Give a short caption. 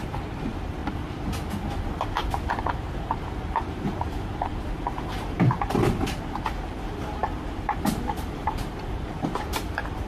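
Small plastic and metal handling noises while a plastic rain hood is screwed onto a bullet-style Wi-Fi security camera.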